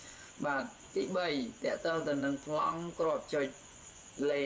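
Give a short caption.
A person speaking in Khmer with short pauses, over a faint steady high-pitched whine.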